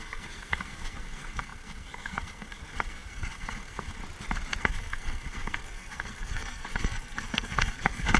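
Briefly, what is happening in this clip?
Mountain bike ridden fast down a dirt forest trail: tyres rumbling over the ground, with constant rattling and irregular sharp knocks from the bike as it hits roots and stones.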